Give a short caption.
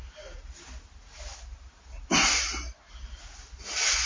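A man breathing hard under exertion.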